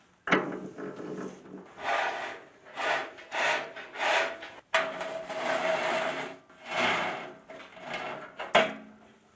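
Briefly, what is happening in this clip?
Steel lift-equalizer cable rasping and scraping in a series of uneven strokes as it is pulled through the lift's overhead beam.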